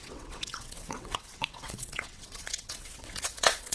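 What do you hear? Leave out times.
Close-miked chewing and wet mouth sounds of eating king crab meat, with crackles and clicks from the crab shell being handled and pulled apart by gloved fingers.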